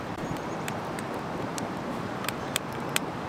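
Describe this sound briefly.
Small cedar-wood campfire crackling: irregular sharp pops and snaps over a low, steady hiss of a low flame.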